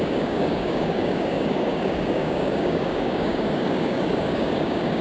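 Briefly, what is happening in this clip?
Steady rush of flowing river water, with some wind buffeting the microphone.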